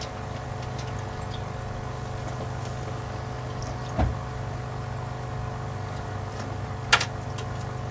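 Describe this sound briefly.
Steady low machine hum.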